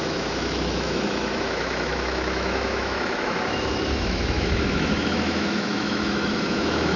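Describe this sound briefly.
Turbocharged Farmtrac 45 tractor's diesel engine running steadily under load while pulling a cultivator through tilled soil, getting slightly louder as the tractor comes closer.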